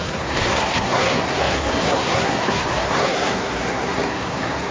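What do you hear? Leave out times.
Surf washing over the shallows with wind buffeting the microphone.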